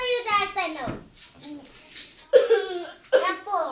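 A young girl's voice making high-pitched wordless silly sounds in two runs, with a quieter gap between. The second run ends in a falling squeal.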